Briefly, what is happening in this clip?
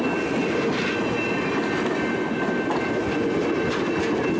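VIA Rail passenger train of stainless-steel cars rolling past close by: a steady loud rumble of wheels on the rails, with a steady high-pitched ring over it.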